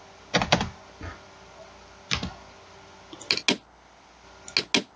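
Computer mouse clicking: a few soft clicks, then two quick pairs of sharp double-clicks near the end.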